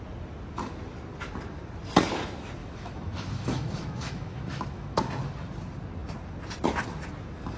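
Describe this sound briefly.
A racket-and-ball rally.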